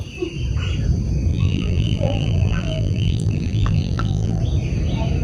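Background ambience of insects chirping, with steady high tones and a steady low hum underneath, and a few faint clicks.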